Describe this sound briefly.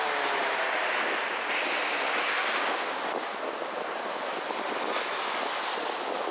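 Road and traffic noise while driving on city streets.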